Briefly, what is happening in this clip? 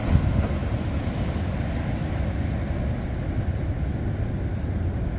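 Ocean surf breaking and washing in, a steady rush that swells a few times as waves break, with wind rumbling on the microphone.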